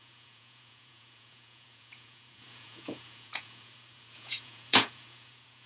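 A handful of short taps, clicks and rustles of trading cards and a foil pack being handled on a table, starting about one and a half seconds in.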